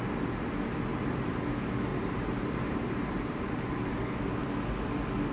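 Steady low rumble with a constant hum from a subway train in the distance, over city background noise.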